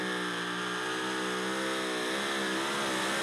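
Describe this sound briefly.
A competition pulling vehicle's engine running flat out under load during a pull, its pitch wavering up and down.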